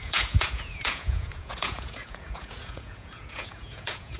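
Plastic toy lightsaber blades clacking together: five sharp strikes in the first two seconds, then a few fainter taps.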